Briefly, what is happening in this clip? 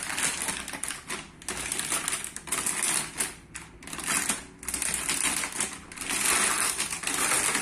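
Metallized anti-static bag crinkling and rustling in irregular bursts as a motherboard is slid out of it and handled.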